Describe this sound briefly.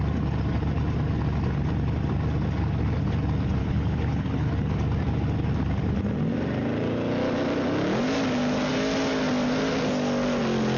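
Street drag racing engines running loud. The first stretch is a heavy, steady rumble.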